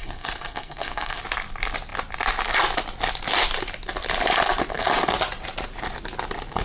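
A hockey card pack's wrapper crinkling and tearing as it is opened by hand, in irregular crackles that are loudest around the middle.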